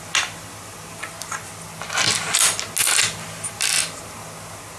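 Small plastic LEGO bricks clicking and clattering against each other and a wooden tabletop as they are handled. There is one sharp click about half a second in, a run of rattling clicks around two to three seconds in, and another short clatter near four seconds.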